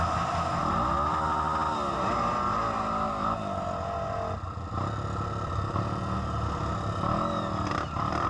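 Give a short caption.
Dirt bike engine revving up and down in bursts as it is ridden over a fallen log.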